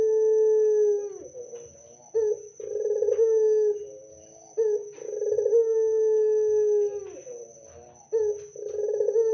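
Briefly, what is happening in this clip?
Barbary dove (puter) cooing loudly over and over.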